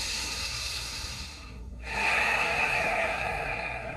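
A man breathing long and deep while holding a yoga bridge pose: one long breath for about two seconds, then a louder, longer one from about two seconds in.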